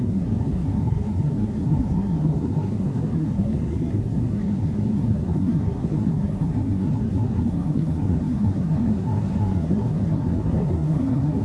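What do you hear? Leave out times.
Boeing 767 jet engines spooling up to takeoff thrust, heard from inside the cabin.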